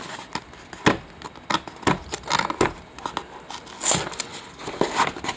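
A taped cardboard box being picked at and pried open by hand: a scattering of sharp snaps and clicks with bits of crinkling and scraping as the tape and flaps give.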